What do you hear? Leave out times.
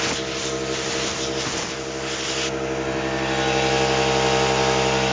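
Air compressor running with a steady hum while a blow gun on its hose blasts air at dirty RC buggy suspension parts with a loud hiss.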